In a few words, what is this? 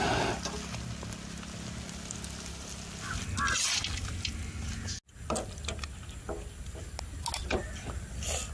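kitchen sounds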